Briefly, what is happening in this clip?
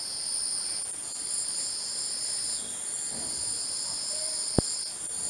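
Rainforest insects calling.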